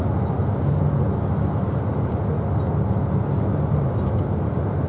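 Low, steady rumble of a large cruise ship's engines and machinery as it sails slowly past, with a faint click about four seconds in.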